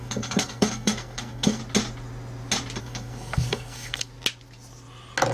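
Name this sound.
marker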